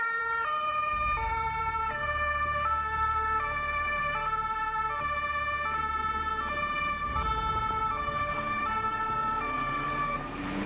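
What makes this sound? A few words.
police siren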